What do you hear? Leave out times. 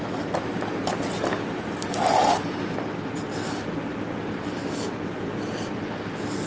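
Fingers scraping and gathering dry fatwood shavings on a wooden cutting board: short, light scratchy rustles.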